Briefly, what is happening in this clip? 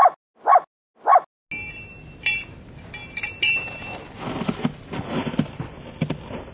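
Wind rushing on the microphone, swelling to a loud blast before cutting off.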